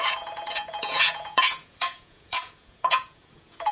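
Metal spoon scraping and knocking against a metal pan while cooked oatmeal is scraped out of it: a string of sharp clinks, about one every half second, some with a short metallic ring.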